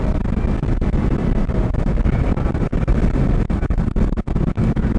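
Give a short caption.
Loud, steady rumble of road and wind noise inside a car cruising at highway speed.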